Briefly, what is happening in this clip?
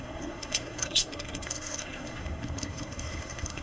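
Scattered metallic clinks and taps of a ratchet wrench and a steel flywheel puller as the puller is fitted and tightened on an outboard motor's flywheel.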